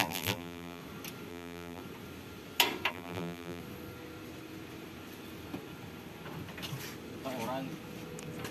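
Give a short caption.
A few light clicks and taps of wire connectors and a screwdriver being handled, over a steady low background rumble.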